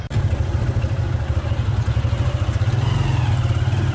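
Motorcycle engine running steadily with a fast, even low putter. It starts abruptly about a quarter second in.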